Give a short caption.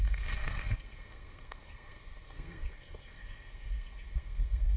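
Kayak paddling: paddle blades dipping and splashing in calm lake water, with scattered sharp ticks.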